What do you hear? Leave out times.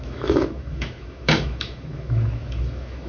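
Chewing and crunching of fresh herbs and boiled beef tendon.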